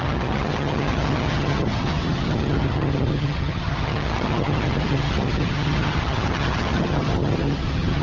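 Ocean surf breaking and washing in rough, whitecapped waves, a steady rushing noise, with strong wind buffeting the microphone in a low, uneven rumble.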